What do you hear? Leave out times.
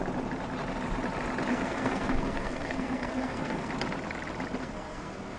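New Holland C227 compact track loader's diesel engine running as the machine is driven about on its rubber tracks, getting louder in two stretches while it travels.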